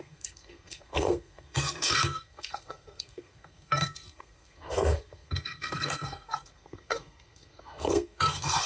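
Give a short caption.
Steel spoon clinking and scraping against a stainless steel bowl of thukpa noodle soup, in an irregular run of short clinks, mixed with the sounds of spoonfuls being eaten.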